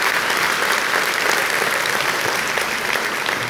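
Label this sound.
audience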